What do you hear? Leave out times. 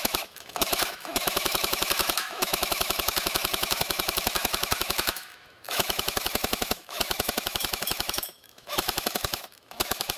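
Automatic gunfire in repeated bursts of rapid, evenly spaced shots.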